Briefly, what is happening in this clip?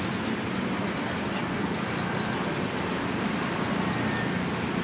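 Steady rushing noise of wind and choppy lake water washing against the shore, with no let-up.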